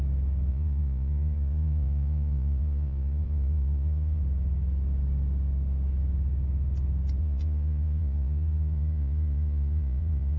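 Scania truck's diesel engine running with a steady low drone, heard from inside the cab. Three short, sharp clicks in quick succession a little past the middle.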